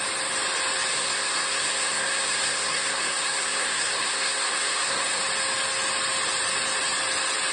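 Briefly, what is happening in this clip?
Small power-tool motor running steadily with a constant whine, spinning the brass head of a 12-gauge shotgun shell while abrasive paper is held against it, sanding the brass.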